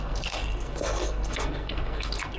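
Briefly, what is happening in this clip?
Crunchy fried chicken drumstick bitten and chewed close to a clip-on microphone, with repeated crisp crackles of the breaded coating and chewing in between. A steady low hum runs underneath.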